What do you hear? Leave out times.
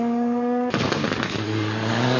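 Rally car engines at full throttle on a tarmac stage, in two shots.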